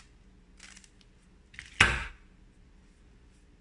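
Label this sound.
scissors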